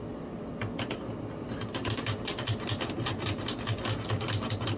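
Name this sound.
bicycle hub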